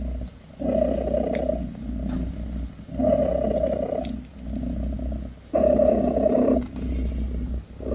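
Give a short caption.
British Shorthair mother cat purring steadily while nursing her newborn kittens.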